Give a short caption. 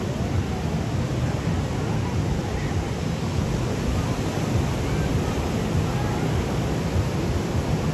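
Steady wash of small waves breaking on a sandy beach, with the faint chatter and calls of many people bathing in the shallows.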